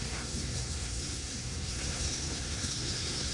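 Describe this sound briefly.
Deer tenderloin frying in olive oil and butter in a cast iron skillet.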